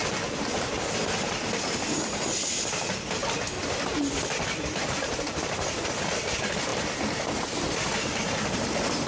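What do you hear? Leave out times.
Freight train passing close by.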